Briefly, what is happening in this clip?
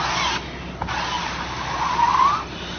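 4-inch squeegee dragged repeatedly across a silkscreen transfer, spreading thick chalk paste: about six scraping strokes, several with a squeak that rises and falls in pitch.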